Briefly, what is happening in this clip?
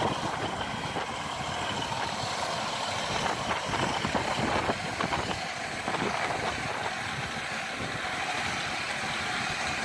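Class 153 diesel multiple unit rolling slowly past as it slows for the station stop, its underfloor Cummins diesel engine running at idle, with scattered knocks from the wheels and running gear.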